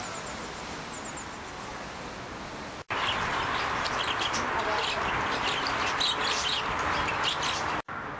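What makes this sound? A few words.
lorikeet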